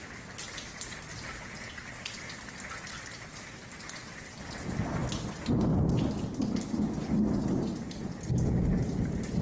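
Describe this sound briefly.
Steady rain falling, with drops ticking close by, and two long rolls of thunder.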